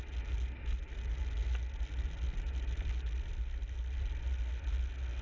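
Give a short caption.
Steady, loud wind rumbling on the microphone of a handlebar-mounted camera as a road bike rides along a paved road, with a hiss of road and tyre noise above it.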